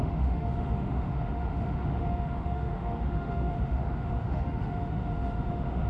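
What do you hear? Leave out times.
Electric commuter train running at speed, heard from inside the carriage.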